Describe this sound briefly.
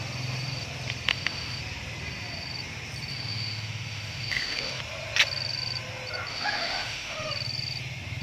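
An insect chirping.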